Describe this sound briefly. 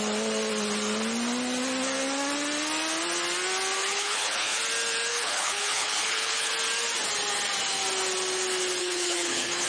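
BMW S1000RR superbike's inline-four engine at racing speed, with heavy wind rush.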